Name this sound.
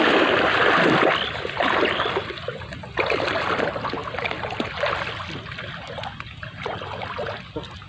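wading water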